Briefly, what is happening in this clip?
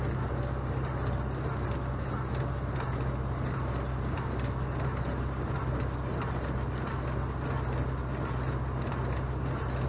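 Renault 656 tractor's engine running steadily under load, driving a Renault 100 small square baler through its PTO shaft. The baler is picking up and packing clover hay, and the steady low hum runs under the clatter and crunch of the machine.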